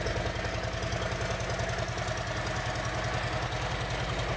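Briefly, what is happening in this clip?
2018 Harley-Davidson Road King's V-twin engine with Rinehart exhaust being started.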